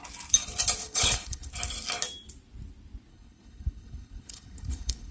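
Small pieces of costume jewelry clinking and rattling against each other as they are handled: a run of light, rapid clicks for about two seconds, a pause, then a few more clicks near the end.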